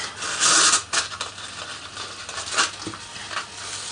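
Ribbon being pulled through the punched holes of a folded card box: a short rustling swish about a second in, then a few faint taps and crinkles of the card as it is handled.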